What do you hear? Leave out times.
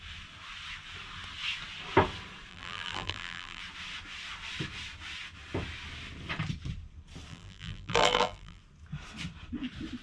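Scrubbing and rubbing on the boat's cabin floorboards and bilge, with scattered wooden knocks and clatters as the boards are handled.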